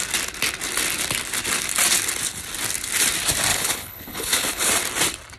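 Paper packaging being handled while a parcel is unpacked: irregular crinkling and rustling with sharp crackles, thinning out near the end.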